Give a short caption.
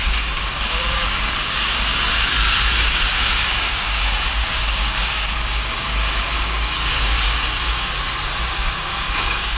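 Go-kart engine running on track, its pitch rising and falling as the throttle is worked through the corners, under a heavy low rumble of wind on the kart-mounted camera's microphone.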